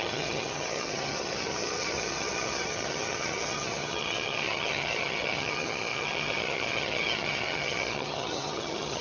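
Electric nail file (e-file) with a sanding band spinning against callused skin on the sole of a foot: a steady high motor whine over a grinding hiss as the callus is buffed down, growing louder for a few seconds midway.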